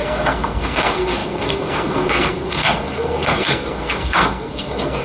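Scattered soft knocks and rustles in a small room: bare footsteps on the floor and clothing moving as two people get up and walk out, about eight light taps irregularly spaced.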